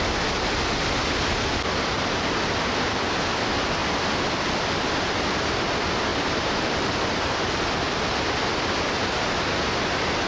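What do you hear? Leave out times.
Snoqualmie Falls in flood: a loud, steady rush of floodwater pouring over the falls and crashing into the plunge pool.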